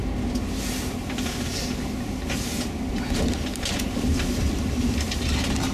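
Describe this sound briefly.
Tour coach heard from inside the cabin while driving: a steady low engine and road drone.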